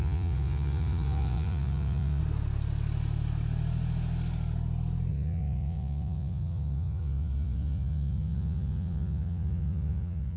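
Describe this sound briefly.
John Deere tractor's diesel engine running steadily under load as it drags a puddling cultivator through a flooded paddy field on cage wheels.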